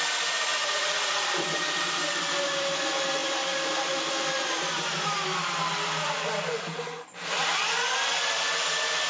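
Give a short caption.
Drill motor spinning the plastic impeller of a water vortex tube, a steady motor whine.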